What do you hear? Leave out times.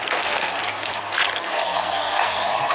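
Forestry harvester's engine running steadily while its harvester head saws and delimbs a tree, with long stretches of crackling, breaking branches and cutting noise and a few sharp cracks.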